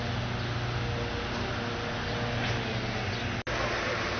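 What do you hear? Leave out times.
Steady low rumble of a minibus engine and road noise, heard from inside the van.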